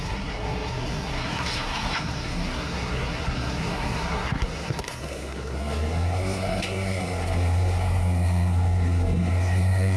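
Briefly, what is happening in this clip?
John Deere tractor's engine running as it works a front-mounted buck rake on a silage clamp, heard from inside the cab.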